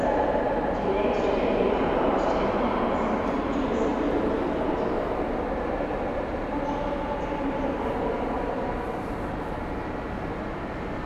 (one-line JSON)
{"title": "Frankfurt (Main) Hauptbahnhof, Gleis - 27. März 2020 Gleis 18", "date": "2020-03-27 12:27:00", "description": "Actually the recorded platform also last week was 18. While on the 20th of march an anouncement is to be heard that the train to Bruessels does not leave, there is nothing today. The train is still in the schedule, but it is not anounced anymore. Just silence. What is to be heard are the anouncements for regional trains, in this case to Wächtersbach. The microphone walks through a tunnel to a different platform (11).", "latitude": "50.11", "longitude": "8.66", "altitude": "109", "timezone": "Europe/Berlin"}